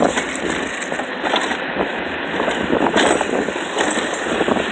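A scooter's wheels rolling over sidewalk concrete: a steady rough rumble with frequent small rattles and jolts.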